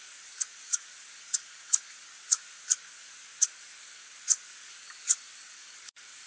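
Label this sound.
bat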